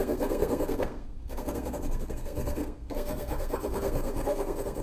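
Graphite pencil hatching on textured watercolour paper: quick, dense scratching strokes in three runs, with brief pauses about a second in, about two and a half seconds in, and near the end.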